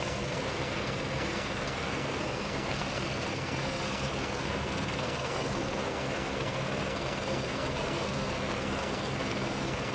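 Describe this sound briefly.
Helicopters running on the ground: a steady rotor and turbine sound with a thin, high whine over it, holding even throughout.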